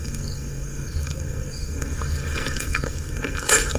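Lipstick being applied to the lips close to the microphone: faint rubbing and small mouth sounds, with one sharp click near the end.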